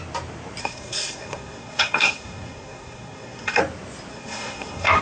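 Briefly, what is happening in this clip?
Cordless drill run in three short bursts drilling into aluminium angle, its whine rising and falling, between scattered knocks of the metal being handled.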